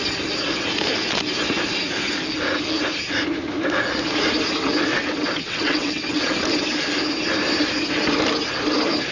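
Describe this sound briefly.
Yeti SB150 full-suspension mountain bike descending a dirt trail at speed: steady rolling tyre noise and the bike's rattle and small knocks, with wind rushing over the microphone.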